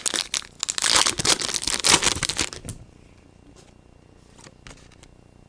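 Foil wrapper of a baseball card pack being torn open and crinkled for about three seconds. After that come a few faint clicks as the cards are handled.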